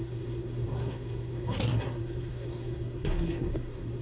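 Two short knocks, a louder one about two seconds in and a softer one about three seconds in, from crocheted cotton work and a hook being handled on a tabletop, over a low steady hum.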